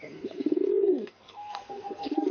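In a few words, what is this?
pigeon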